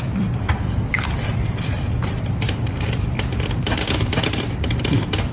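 Scattered small plastic clicks and taps as the parts of a black plastic waterproof fibre-optic connector are handled, twisted and fitted together by hand, over a low steady hum.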